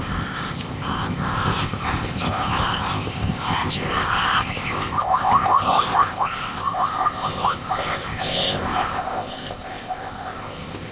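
Night-time outdoor ambience with an animal calling in two quick runs of short, repeated rising notes about four and a half seconds in.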